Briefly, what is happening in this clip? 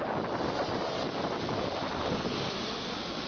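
Lockheed C-130H Hercules's four Allison T56 turboprop engines as the plane passes low overhead on landing approach. The engine noise builds.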